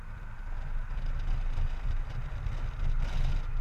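Wind and road noise with a low rumble from a Honda Gold Wing GL1800 motorcycle as it gathers speed, growing louder over the first second and a half and then holding steady.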